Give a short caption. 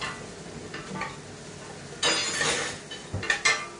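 A utensil stirring chopped onions in a frying pan, scraping and clinking against the pan.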